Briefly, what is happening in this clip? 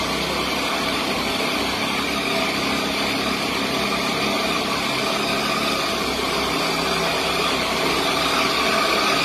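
Triumph Tiger 800 XCA's three-cylinder engine idling steadily through an Arrow aftermarket exhaust.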